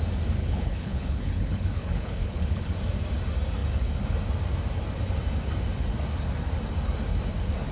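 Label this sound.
freight train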